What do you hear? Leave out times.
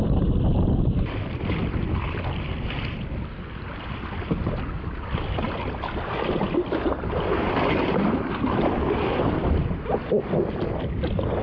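A jet ski's engine runs under loud wind buffeting on the microphone.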